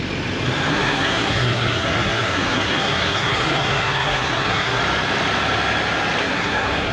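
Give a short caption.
Pickup trucks passing on asphalt.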